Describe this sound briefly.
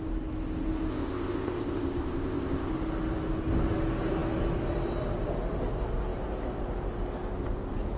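Road rumble and wind noise from an electric scooter ride, picked up by a camera on the handlebars.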